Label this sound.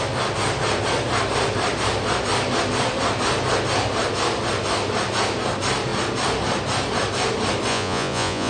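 scrubbing brush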